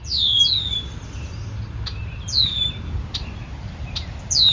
Soundscapes > Nature
birds and wind at lake erie shore, ohio, field recording
A brief recording of birds, wind, and lakeshore lappings on Lake Erie, at a muddy little access point near the Ohio/Michigan border, United States. Recorded with an iPhone on June 14, 2022.